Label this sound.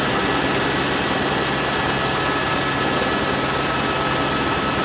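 aircraft engine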